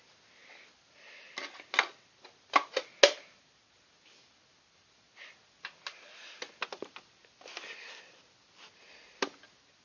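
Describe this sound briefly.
Plastic clicks, taps and rustling from a CD being handled and put into a disc player.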